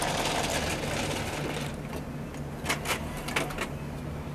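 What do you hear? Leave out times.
Automatic mahjong table running with a steady mechanical whir as it shuffles and sets up the tiles.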